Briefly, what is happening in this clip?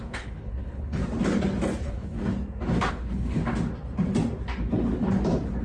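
Light knocks and clatters of food containers being put onto the shelves of a small under-counter fridge, with its door open. There are several separate knocks spread through.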